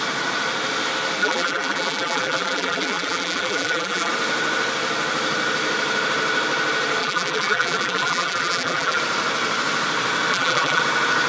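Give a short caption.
Steady hum of bottling-plant machinery running.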